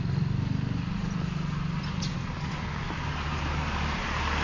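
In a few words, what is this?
motorcycle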